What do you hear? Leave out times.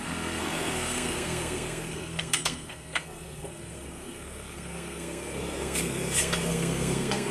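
Metal tools and scooter CVT parts clinking and clanking as a spanner works the drive pulley nut and the pulleys and belt of a Honda Vario 125 are taken off.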